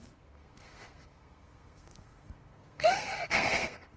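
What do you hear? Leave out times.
A boy's acted crying: short sniffs.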